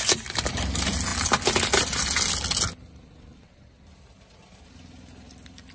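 A car tyre rolling over and crushing brittle, crunchy objects: a loud dense crackling and snapping for about three seconds. It then drops to a quieter low rumble from the car.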